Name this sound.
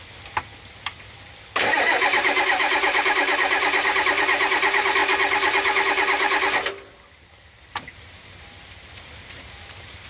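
starter motor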